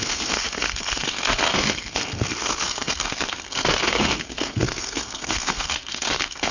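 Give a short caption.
Silver foil wrappers of Topps Chrome trading-card packs crinkling and crackling as they are torn open and handled by hand, a dense, irregular run of sharp crackles.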